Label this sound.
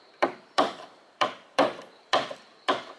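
machete chopping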